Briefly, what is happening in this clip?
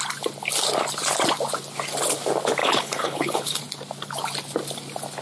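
Shallow creek water sloshing and splashing in irregular bursts, as a hand net is worked through the water and streamside weeds during gasa net fishing.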